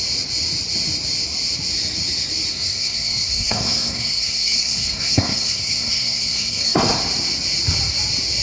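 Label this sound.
cicadas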